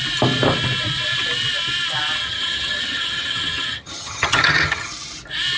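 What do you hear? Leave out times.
Lego Mindstorms motors and gears driving the sorting machine's conveyor, a steady whine with a few light clicks.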